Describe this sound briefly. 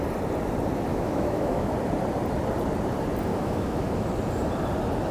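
Steady rushing noise of water pouring over a large river weir, running high and noisier than usual after heavy rain.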